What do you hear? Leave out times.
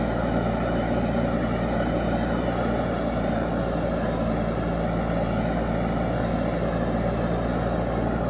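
JCB loader's diesel engine running steadily under working load as the machine pushes a loaded front bucket of earth.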